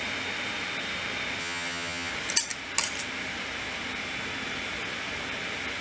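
Steady low room noise with a faint hum, broken by a couple of brief soft clicks a little after halfway.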